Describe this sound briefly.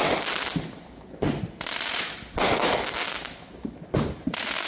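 Consumer fireworks going off in quick, irregular succession.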